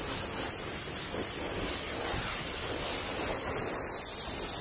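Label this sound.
pressure washer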